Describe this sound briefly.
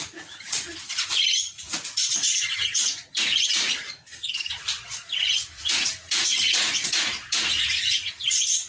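Budgerigars chattering: a continuous stream of quick, high chirps and warbles.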